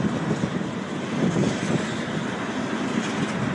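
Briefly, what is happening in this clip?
Freight train tank cars rolling past: a steady rumble of steel wheels on rail, with repeated clacks as the wheels cross rail joints.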